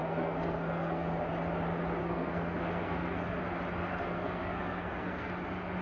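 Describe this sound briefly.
Boeing 747's four jet engines rolling along the runway.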